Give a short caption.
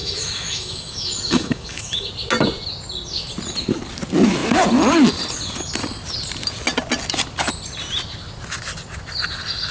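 Outdoor ambience of birds chirping continuously, broken by scattered sharp clicks and knocks.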